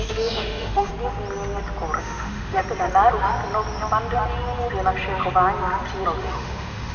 Pasteurova, Ústí nad Labem-město, Česko - Změnu klimatu popíráš i ty! / You, Too, Are in Denial of Climate Change!
Severozápad, Česká republika